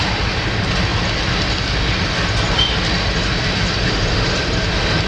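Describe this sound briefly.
Freight train of covered hopper cars rolling slowly past, with a steady rumble, occasional faint clicks, and wind rumbling on the microphone.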